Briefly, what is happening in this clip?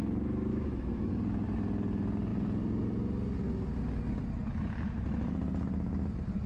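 ATV engine running hard, revving up and down repeatedly as the machine works over rough, slippery ground.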